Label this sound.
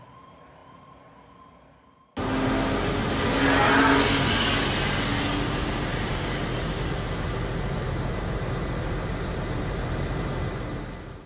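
siren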